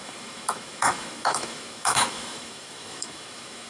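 Typing on a computer keyboard: about seven irregular keystrokes, bunched between about one and two seconds in, with one fainter keystroke near the end.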